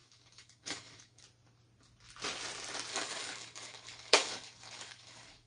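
Plastic packaging crinkling and rustling as it is cut open, with a sharp click about half a second in and a louder snap later on.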